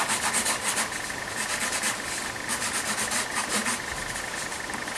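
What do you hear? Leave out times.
Pencil scratching faintly on paper in short, irregular strokes.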